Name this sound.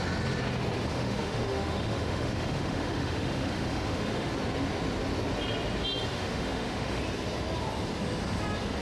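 traffic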